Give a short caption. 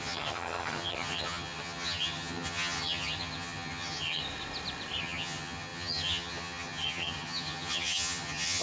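Small birds chirping over and over in the background, short high calls scattered throughout, with a few brief scuffing rustles in between.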